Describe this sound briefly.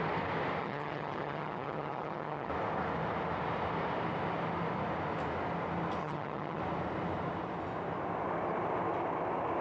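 Boeing 737-800's CFM56-7B turbofan engines running at low taxi power: a steady jet rumble with a held whine.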